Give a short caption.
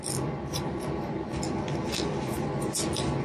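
Wooden knitting needles clicking faintly against each other and against an adjustable metal thimble ring as stitches are worked, about ten short irregular clicks over a low steady hum.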